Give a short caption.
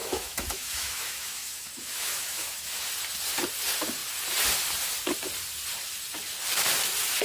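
Wild Asian elephants feeding in tall grass: rustling of the grass with scattered snaps and a few soft thumps.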